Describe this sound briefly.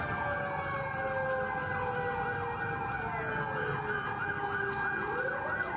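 Several sirens wailing at once, their overlapping tones slowly rising and falling in pitch.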